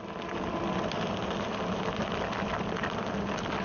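E-bike riding over a gravel dirt road: steady tyre noise and wind on the helmet camera's microphone, with a faint steady hum underneath and a few small clicks.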